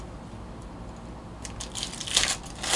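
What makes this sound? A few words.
card pack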